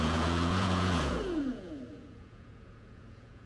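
EGO LM2100 cordless electric lawn mower's motor and blade spinning up with a rising whine, running at full speed for about a second, then coasting down with a falling whine about one and a half seconds in. It runs now after a control board (PCB) swap, which cured the mower cutting out as if the battery were dead.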